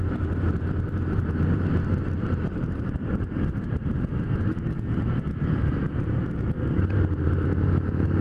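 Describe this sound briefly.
A Honda CG 150 Fan's single-cylinder four-stroke engine running under way, heard from on board the bike. Its pitch rises and falls with the throttle, over a steady rush of wind noise.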